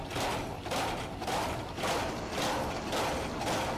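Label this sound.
drilling rig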